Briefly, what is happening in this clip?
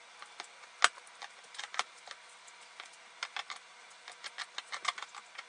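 Stone pestle mashing guacamole in a basalt molcajete: irregular clicks and knocks of the pestle against the stone bowl.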